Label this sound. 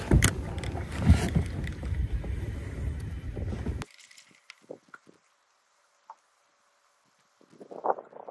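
wind noise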